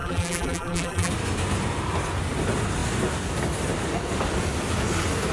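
Freight cars of a manifest train rolling past: a steady rumble of steel wheels on rail.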